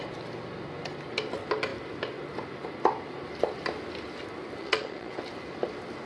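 Wooden spoon stirring chopped tomatoes and onions in a pressure cooker pan, with irregular knocks and scrapes of the spoon against the pot over a soft sizzle of frying.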